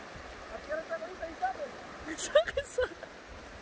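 Shallow river rapids rushing steadily over rocks, with short fragments of voices and a brief crackling burst a little past two seconds in.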